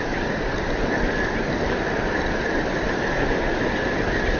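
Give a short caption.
Steady wash of surf on the beach, an even, unbroken rush with no distinct events.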